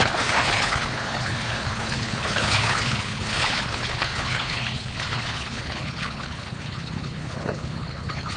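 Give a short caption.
Toyota FJ Cruisers and a 4Runner crawling one after another over a muddy trail: low engine running at crawling speed with tires crunching and squelching through the mud.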